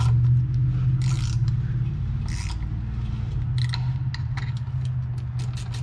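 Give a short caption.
Hand socket ratchet clicking in quick runs as the driveshaft-to-pinion-yoke bolts on a rear differential are run down.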